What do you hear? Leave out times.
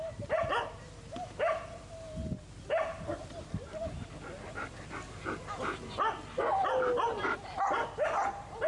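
Dogs barking in short repeated barks.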